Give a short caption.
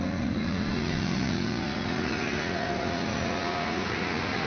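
Several racing motorcycles at high revs going through a corner, their engine notes rising and falling as they accelerate away, over a steady low rumble and hiss.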